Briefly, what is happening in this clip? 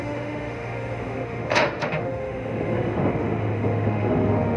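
Caterpillar 312B excavator's diesel engine running under working load, its pitch rising and falling as the hydraulics dig and swing the bucket.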